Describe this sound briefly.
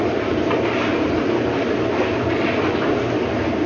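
Milk boiling and frothing in a large iron kadhai, a steady bubbling rush.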